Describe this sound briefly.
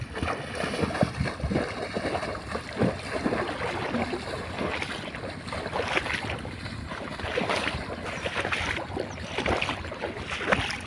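Shallow water splashing and sloshing in irregular bursts as a large snakehead is hauled in through the weedy shallows, with wind on the microphone.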